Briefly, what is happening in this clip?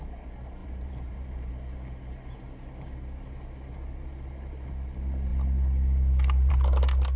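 Engine of a vehicle, heard from inside its cabin, running with a steady low drone.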